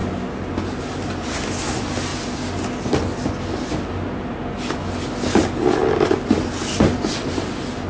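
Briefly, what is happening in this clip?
Cardboard monitor box being handled on a table: scattered knocks and taps as it is turned over and set down, with rubbing and scraping of the cardboard.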